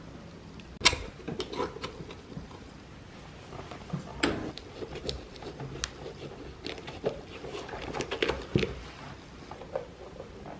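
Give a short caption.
Hand shoe-repair work on a welted shoe's bottom, heard as irregular sharp clicks, crunching and scraping.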